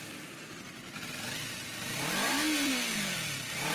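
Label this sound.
motorcycle engine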